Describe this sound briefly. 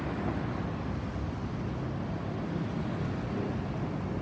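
Jet engines of a Boeing 737-800 airliner passing overhead at height: a steady low rumble that holds at an even level.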